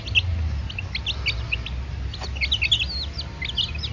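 Young chicks peeping: a quick, overlapping run of short, high cheeps from several birds together.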